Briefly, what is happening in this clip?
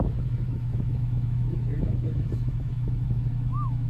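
Exhaust of a Ford Transit's 3.7-litre V6 idling steadily just after a cold start, heard close to the tailpipe as a steady low hum.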